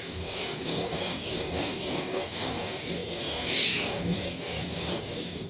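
A whiteboard being wiped clean with an eraser: a series of faint rubbing strokes, the loudest about four seconds in.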